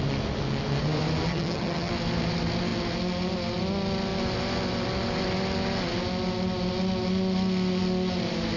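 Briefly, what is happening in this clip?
FPV quadcopter's motors and propellers whining, heard from its onboard camera.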